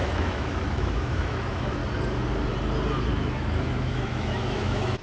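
Steady road-traffic noise with a low engine rumble underneath, cutting off suddenly near the end.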